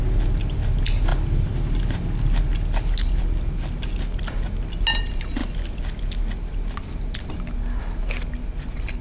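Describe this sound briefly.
Metal spoon clinking now and then against a ceramic plate of boiled cucumber slices, with mouth sounds of chewing between the clinks. A steady low rumble runs underneath.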